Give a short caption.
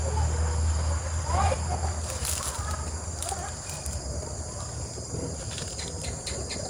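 Evening insects, crickets among them, chirring steadily at a high pitch, with scattered rustles and snaps of brush and dry grass as a person moves through the undergrowth.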